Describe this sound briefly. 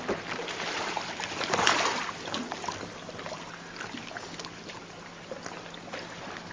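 Sea water lapping and sloshing.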